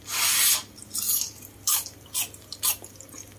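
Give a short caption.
A person eating hot, freshly fried home-made french fries.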